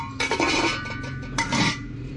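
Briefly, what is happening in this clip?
Stainless steel dishes and a serving spoon clinking at a street food cart as food is served.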